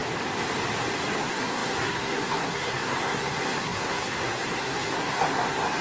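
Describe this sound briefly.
Small waterfall spilling into a shallow rock pool: a steady, even rush of falling water.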